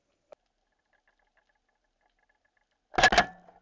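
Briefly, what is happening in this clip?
Speargun fired underwater.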